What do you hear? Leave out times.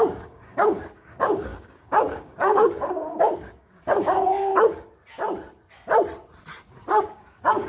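Rottweilers threat-barking at each other.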